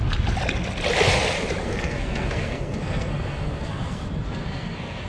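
Wind rumbling on the microphone over water lapping at a kayak, with a splash about a second in as a hooked redfish thrashes at the surface beside the kayak, and a few light ticks.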